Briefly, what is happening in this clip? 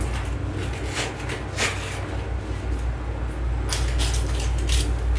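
Rustling and crinkling of artificial flowers, leaves and berry stems being handled and tucked into a floral arrangement, with a few short sharp clicks scattered through.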